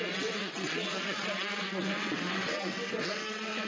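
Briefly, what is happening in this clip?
Several small two-stroke dirt bike engines racing, their pitch repeatedly rising and falling as the riders open and close the throttle around the track.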